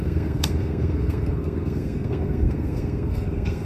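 An engine running steadily at a constant speed, a low even hum, with a single sharp click a little over half a second in.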